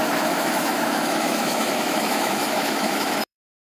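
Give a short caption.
New Holland 6010 tractor engine running steadily under load while it drives a rotavator through the soil.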